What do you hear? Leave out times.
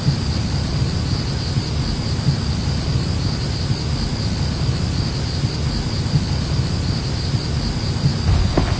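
Singing insects trilling steadily in a high, slightly pulsing chorus over a low rumble.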